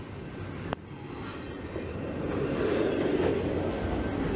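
Canadian Pacific double-stack container freight train rolling past, its cars and wheels on the rail making a steady rumble that grows louder after about two seconds. A single sharp click about a second in.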